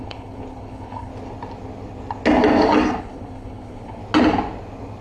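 Stir-fry vegetables tossed in a frying pan of hot butter, sliding and landing back in the pan in three bursts: a longer one about two seconds in, a shorter one about two seconds later, and a brief one near the end.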